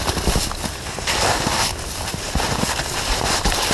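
Footsteps of hikers walking on patchy snow and forest floor, with scattered short taps and knocks.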